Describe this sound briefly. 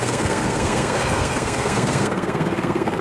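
MH-60 Seahawk helicopters running on an aircraft carrier's flight deck, turbine engines and rotors turning, in a loud, steady sound that shifts at several cuts.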